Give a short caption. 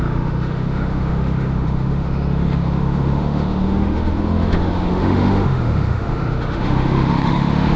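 Scooter engine running under way over a loose, stony gravel track, with the tyres crunching and rattling over the stones.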